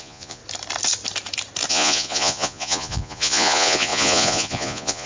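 Foil trading-card pack wrapper crinkling in gloved hands and being torn open: a dense run of crackles, loudest around three and a half seconds in.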